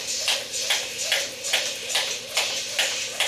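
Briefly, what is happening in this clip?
Jump rope skipping at a steady pace.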